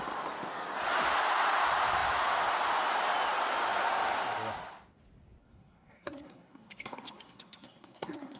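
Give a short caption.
Tennis rally on a hard court: a string of sharp racket strikes on the ball and ball bounces.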